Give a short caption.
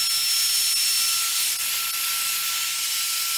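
DeWalt plunge router running at full speed with a steady high whine and hiss, routing a small chamfer around the edge of an end-grain cutting board.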